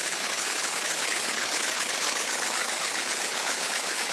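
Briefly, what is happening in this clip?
Fiber laser engraving the steel of a Glock 19 slide: a steady, rapid crackling buzz as the pulsed beam marks the metal.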